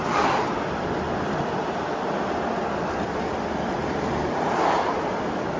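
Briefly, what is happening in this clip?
Wind buffeting the microphone on a boat at sea, with the rush of the water, in uneven gusts.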